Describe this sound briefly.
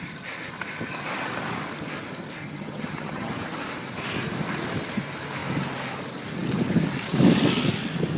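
Wind buffeting the microphone while cycling along a gravel road, with the tyres rolling over the gravel.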